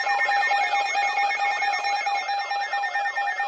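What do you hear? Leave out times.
Several NOAA weather alert radios sounding their alarms at once for a Special Marine Warning: overlapping warbling and beeping tones.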